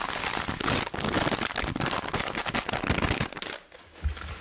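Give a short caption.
Plastic packaging crinkled and crushed by hand right against the microphone, making a dense, fast crackle of many small pops.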